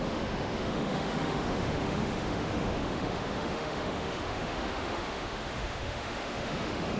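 Sea surf washing onto a beach, mixed with wind on the microphone: a steady rushing noise that swells slightly and eases a little near the end.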